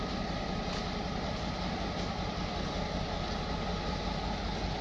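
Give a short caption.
Pakistan Railways diesel-electric locomotive 4901 idling at a standstill, ready to depart.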